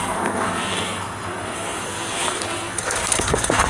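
Footsteps while walking, over a faint steady outdoor background, with a few sharp taps close together near the end.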